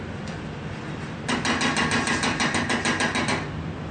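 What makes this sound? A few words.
saucepan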